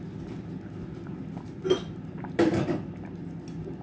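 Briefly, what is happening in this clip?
Metal spoon and chopsticks clinking and tapping against dishes while eating: irregular sharp clinks, a handful of them much louder than the rest.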